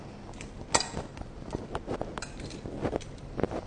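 Small metal spoon clinking and scraping against a ceramic dish while tossing raw prawns in turmeric, with two sharper clinks in the first second.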